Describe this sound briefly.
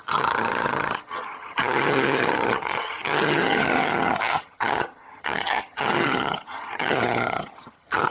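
Gorilla roaring.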